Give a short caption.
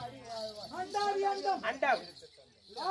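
A man's voice in sung, drawn-out lines from a Tamil therukoothu street-theatre performance, with two long held notes that fall away at their ends, over a faint high jingling shimmer.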